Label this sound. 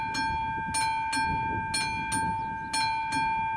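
crossing bell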